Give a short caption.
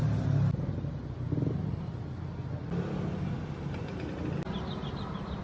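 Road traffic close by.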